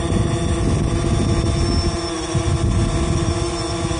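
DJI quadcopter drone hovering at arm's length, its propellers giving a steady buzzing hum, with gusts of wind rumbling on the microphone.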